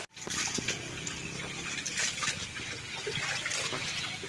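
Steady hiss like trickling water, with a few faint knocks as a knife cuts chicken on a wooden cutting board.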